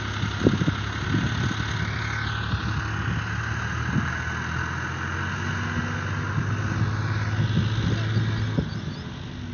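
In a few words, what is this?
tractor engine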